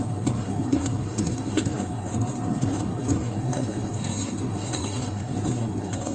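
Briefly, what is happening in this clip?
Wire balloon whisk beating thick cake batter by hand in a glass bowl: an irregular patter of light taps and clicks as the wires strike the bowl and churn the batter.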